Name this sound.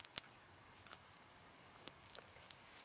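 campfire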